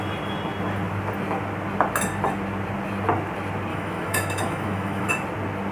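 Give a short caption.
Raw potato strips being tossed by hand in a glass mixing bowl: scattered clinks and taps against the glass, about eight or nine.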